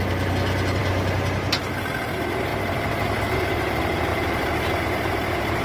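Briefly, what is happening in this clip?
Swaraj 735 XM tractor's diesel engine running.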